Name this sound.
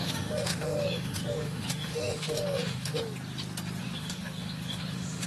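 bird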